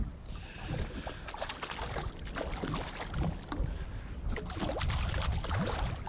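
Wind buffeting the microphone over water splashing as a hooked fish thrashes at the surface beside the boat, with irregular small splashes throughout.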